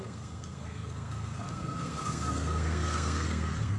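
A motor vehicle passing close on the road, its engine hum and tyre noise growing louder about halfway through and peaking near the end.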